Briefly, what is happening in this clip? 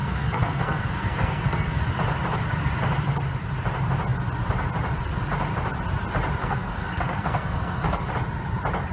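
E7/W7-series Shinkansen passing close by.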